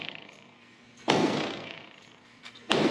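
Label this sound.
pistol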